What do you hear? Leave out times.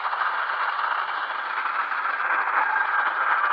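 Portable medium-wave radio receiver tuned to a weak distant AM station: a steady hiss of static that swells and sinks slowly with fading, with faint wavering whistles above it.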